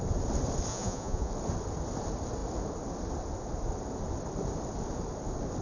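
Sea surf breaking and washing over coastal rocks, a steady rush of water, with wind buffeting the microphone.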